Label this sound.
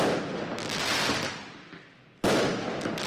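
fireworks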